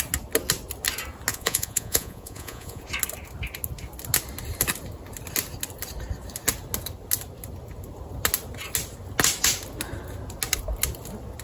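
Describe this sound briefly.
Small split-kindling wood fire crackling.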